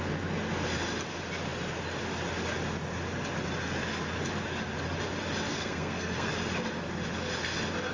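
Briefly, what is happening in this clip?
Mercedes-Benz Arocs truck's Meiller hooklift pulling a loaded steel roll-off container up onto its bed: steel rollers and container runners rumbling and squealing along the frame rails over the steady hum of the running engine and hydraulics.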